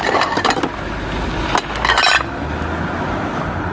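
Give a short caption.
Hands rummaging through bags of discarded household things: plastic carrier bags crinkling while plates and plastic containers inside knock and clink together. It comes in a few short bursts.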